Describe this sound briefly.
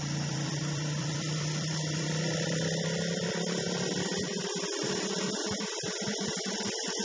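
Motorcycle engine heard as a low, muffled steady hum.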